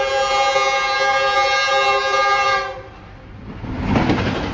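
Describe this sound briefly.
Pakistan Railways express train passing close at speed.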